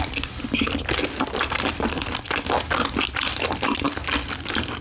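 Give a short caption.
Close-miked chewing of a piece of chewy Korean rice cake filled with sweet red-bean paste (angeum jeolpyeon), with a steady run of small wet, sticky mouth clicks.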